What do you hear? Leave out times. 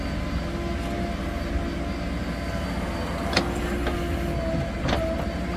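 Diesel earth-moving machinery running steadily, with a whine that wavers in pitch over the engine's rumble. Several sharp metallic clanks break in.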